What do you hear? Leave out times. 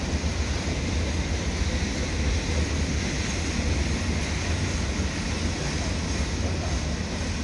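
Freight train pulling away: the locomotive's low rumble and the wagons' wheels rolling on the rails, steady and slowly growing quieter.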